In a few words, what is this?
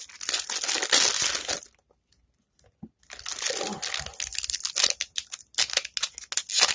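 pack wrapper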